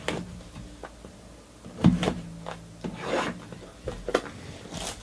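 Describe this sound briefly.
Hands handling and opening a 2018 Leaf Trinity Baseball cardboard card box: a scattered run of light taps and knocks on the cardboard.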